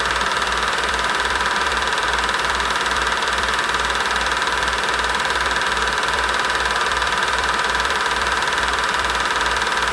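8mm film projector running steadily: a constant mechanical hum and hiss with a low, even pulsing of about three beats a second.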